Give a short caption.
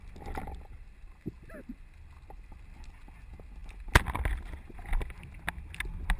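Underwater sound through a GoPro's waterproof housing on a freedive: scattered sharp clicks and knocks and short gurgles of water.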